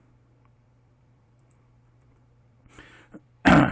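A man coughing once, a short loud cough near the end, with a faint breath just before it; he has a cold.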